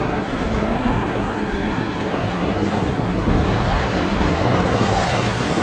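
Rushing white-water rapids around an inflatable raft, with wind buffeting the microphone. The water grows louder and hissier about three and a half seconds in as the raft runs into rougher water.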